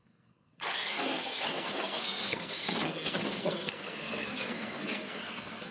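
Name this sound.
RC truck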